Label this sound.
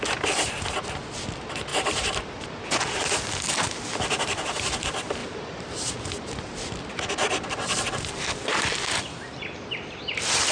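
watering can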